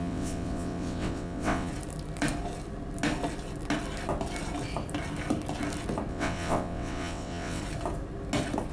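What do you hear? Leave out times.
Metal spoon stirring a stainless steel pot of boiling strawberry liquid, clinking irregularly against the pot's sides as potato starch is stirred in to thicken the kissel.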